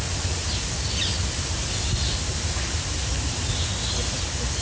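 Outdoor ambience: a steady low rumble with a few faint, short, high bird chirps and one brief knock about two seconds in.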